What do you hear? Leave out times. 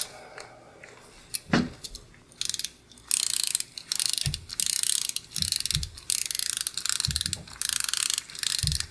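Pocket watch being wound by its crown.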